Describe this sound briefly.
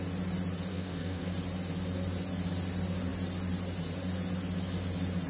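Steady hiss of compressed air from a gravity-feed airbrush spraying paint, over a constant low motor hum.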